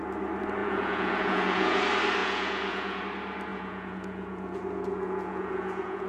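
Large hanging gong ringing in a long wash of sustained humming tones and shimmer. It swells to a peak about two seconds in, fades, then builds again near the end.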